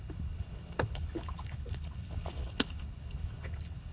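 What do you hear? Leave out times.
Gillnet being hauled by hand into a small fishing boat: scattered sharp knocks and clicks from the net, its floats and the caught fish against the boat, over a steady low rumble.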